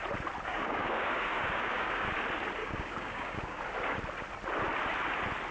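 Sea surf breaking on a rocky shore, a rushing wash that swells and falls with each wave. A few short high calls sound near the end.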